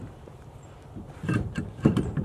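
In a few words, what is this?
knocking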